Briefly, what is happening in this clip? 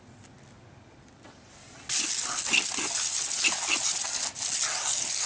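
Water spraying from a PVC-pipe car-wash wand onto a vehicle's side panels and wheel.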